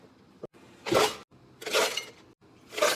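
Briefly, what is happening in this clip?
Ice cubes clattering into clear plastic cups.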